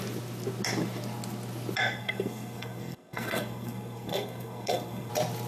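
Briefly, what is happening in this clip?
Metal fork clinking and scraping against a ceramic mixing bowl as thick bannock dough is scooped out.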